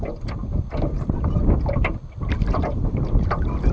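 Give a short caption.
Wind buffeting the microphone over water lapping against a small flat-bottomed boat's hull, with scattered short knocks and clicks.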